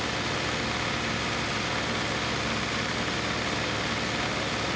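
Diesel tractor engines, a John Deere 5310 among them, running steadily as the two tractors stand hitched rear to rear just before a tug-of-war pull.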